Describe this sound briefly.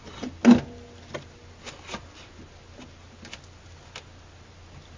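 Replacement HVAC blower motor being worked into its plastic housing by hand. A few sharp knocks of the motor's mounting plate against the housing.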